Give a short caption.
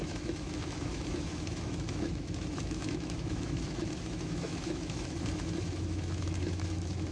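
Heavy rain pelting a moving car's roof and windscreen, heard from inside the cabin, over a steady low hum of engine and tyres on the wet road.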